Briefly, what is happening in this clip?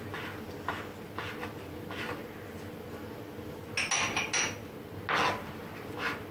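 Knife slicing kaşar cheese on a plastic cutting board.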